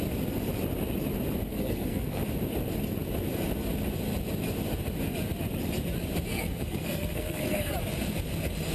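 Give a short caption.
Motorboat engine running steadily at slow cruising speed, a constant low drone.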